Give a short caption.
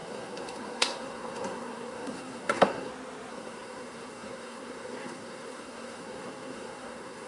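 A honey bee colony buzzing in a continuous, steady hum as its hive is opened up and removed. Scattered sharp clicks and knocks sound over it.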